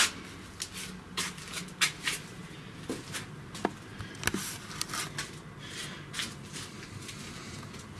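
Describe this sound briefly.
Irregular light knocks, clicks and rustles from a person moving and handling things: close handling noise and footsteps.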